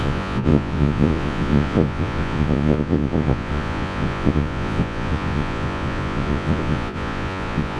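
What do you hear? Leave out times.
Wind buffeting the microphone in irregular low gusts over a steady mechanical hum.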